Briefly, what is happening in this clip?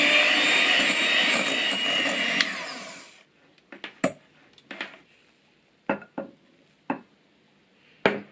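Electric hand mixer running steadily.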